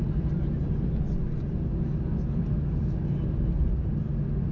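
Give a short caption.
Steady cabin noise inside an Airbus A319 taxiing after landing: a constant low engine hum and airflow drone, with indistinct passenger voices underneath.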